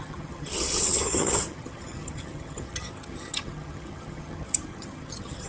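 A person slurping up a mouthful of soup noodles for about a second, followed by a few short, light clicks.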